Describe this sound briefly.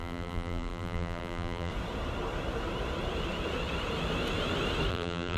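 London Midland Class 350 Desiro electric multiple unit approaching and running alongside the platform.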